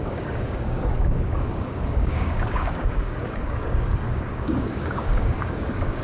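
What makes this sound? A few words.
wind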